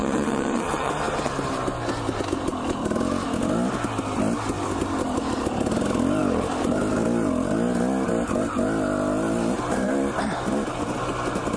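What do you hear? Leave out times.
Husqvarna TE250 two-stroke dirt bike engine under way, its pitch rising and falling constantly as the throttle opens and closes over rough single track.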